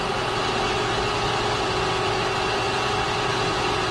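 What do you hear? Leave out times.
Manual metal lathe running steadily, its motor and headstock gearing giving an even hum of several constant tones.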